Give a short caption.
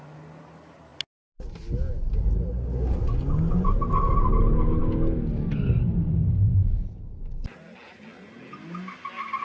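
Two cars launch down a drag strip: their engines climb through the gears and fade into the distance. After a cut, from inside a Honda Accord Sport 2.0T.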